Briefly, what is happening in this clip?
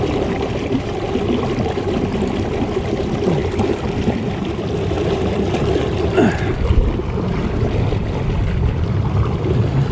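Water trickling and lapping against a fishing kayak's hull as it moves, a steady wash with three short knocks on the hull or gear spread through it.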